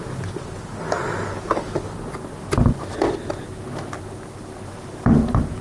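Hands pressing and rubbing a stick-on rubber grip pad onto a Onewheel's grip-taped foot pad, with a few sharp taps and knocks, the loudest near the end.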